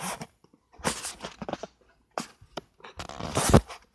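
Rustling, rubbing and bumping noise from a handheld phone being moved about, coming in irregular bursts. The loudest burst, with a low rumble, comes a little past three seconds in.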